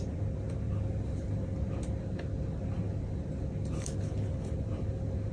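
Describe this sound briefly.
Plastic sheeting crinkling with faint scattered ticks as a kitten shifts underneath it.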